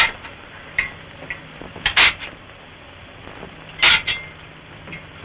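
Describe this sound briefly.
Metal weapons striking shields and armour in mock gladiator combat: a burst of clattering.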